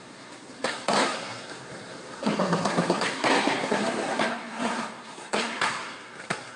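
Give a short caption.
Skateboard rolling over square paving tiles, its wheels clicking over the joints in quick even runs, broken again and again by sharp cracks of the board being popped and landing.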